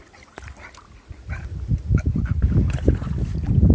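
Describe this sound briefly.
A dog moving about in a shallow muddy puddle.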